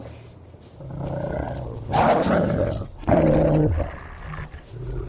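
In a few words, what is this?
animal growl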